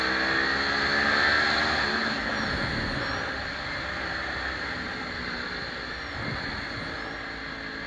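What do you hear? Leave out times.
Yamaha R1 inline-four sportbike engine at speed, with wind rushing past.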